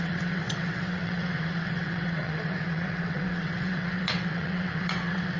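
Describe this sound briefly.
Spaghetti boiling in an aluminium pot on a gas burner: a steady bubbling hiss over a low, even hum, with a few sharp ticks scattered through it.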